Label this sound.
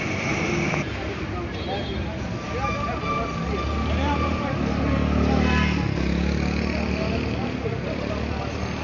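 traffic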